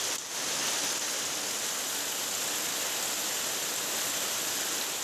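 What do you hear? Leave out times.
Heavy monsoon rain pouring steadily onto dense foliage and palm leaves, a continuous loud hiss of falling water.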